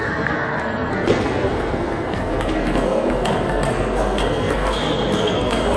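Table tennis balls ticking off bats and tables during a rally, with fainter ticks from other tables in play, over a steady hall background noise. The sharpest tick comes about a second in.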